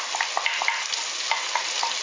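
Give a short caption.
Freshly added chopped onion and cumin seeds sizzling in hot oil in a metal saucepan.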